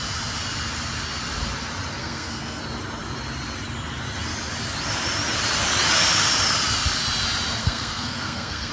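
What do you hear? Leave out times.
UDI toy quadcopter's small electric motors and propellers whining in flight.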